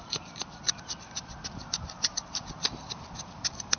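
Garden soil being tilled and dug by hand: an irregular string of small, sharp scratches and clicks, several a second, as compost and manure are worked into the bed.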